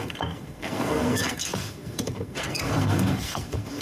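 A black tray being turned by hand on a wooden table: faint scraping and rubbing, with a few small sharp clicks scattered through.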